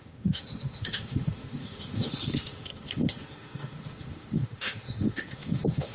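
Irregular low thuds and a few sharp clicks from handling an electric-fence polywire reel and its plastic gate handle at a wooden post, with wellington boots shifting on wet grass. A few faint bird chirps come through.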